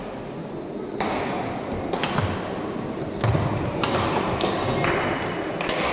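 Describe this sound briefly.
Badminton rally in a large sports hall.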